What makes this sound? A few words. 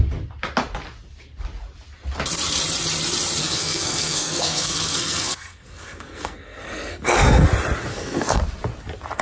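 water tap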